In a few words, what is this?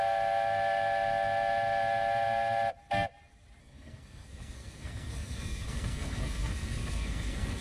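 steam locomotive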